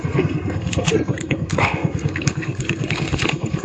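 A small engine runs steadily in the background with a rapid, even beat, while hands squelch and dig in thick wet mud.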